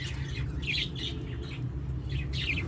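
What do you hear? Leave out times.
Budgies chirping and chattering in quick runs of short, high chirps, over a steady low hum.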